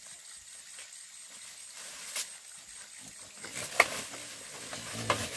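Low, growling calls from a farm animal start about three and a half seconds in. Sharp knocks fall among them, the loudest just after the calls begin.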